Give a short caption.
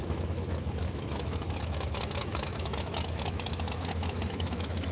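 Drag-race car engines idling with a steady low rumble, crowd voices over it.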